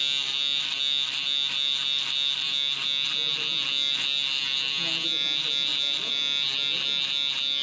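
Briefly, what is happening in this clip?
Electric hair clipper with a comb guard buzzing steadily as it is run through a beard along the cheek and jawline.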